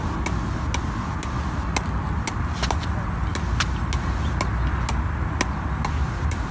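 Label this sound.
pickleball paddle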